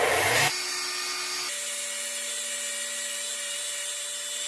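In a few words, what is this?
disc sander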